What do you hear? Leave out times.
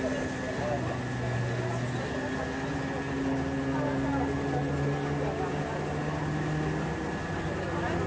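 Engine of an apron shuttle vehicle running as it drives.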